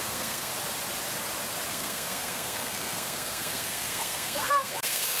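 A steady, even rushing noise, with a short wavering call about four and a half seconds in.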